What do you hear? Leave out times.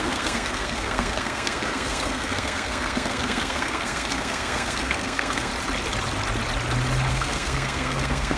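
A woodland stream running: a steady, unbroken rush of flowing water.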